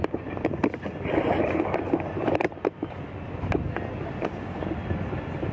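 Steady outdoor rumble with wind buffeting the phone microphone, dotted with short clicks and knocks of handling as the camera is moved.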